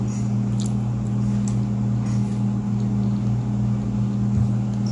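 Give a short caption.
A steady low hum.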